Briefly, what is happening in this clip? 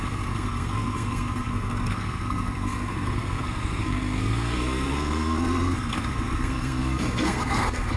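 Yamaha R1's inline-four engine running at low revs through town, with wind rush on the microphone.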